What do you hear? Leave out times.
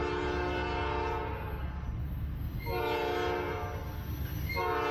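Freight locomotive air horn sounding a long blast, a short blast and a longer blast. The low rumble of the freight train's autorack cars rolling past follows.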